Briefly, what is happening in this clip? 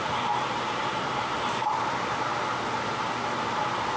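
Steady mechanical hiss and hum of room noise.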